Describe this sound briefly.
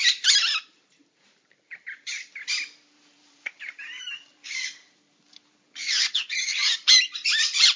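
Fiery-shouldered conure giving harsh, raspy squawks and chatter in five clusters with short pauses between.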